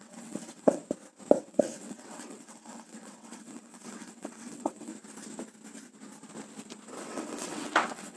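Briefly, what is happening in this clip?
Marker pen writing on a whiteboard: soft scratching strokes broken by light clicks and taps as the tip meets the board.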